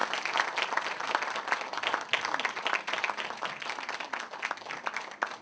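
Audience applauding, a dense clatter of many hands clapping that thins out a little toward the end.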